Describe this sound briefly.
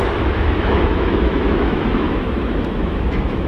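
Jet airliner engines.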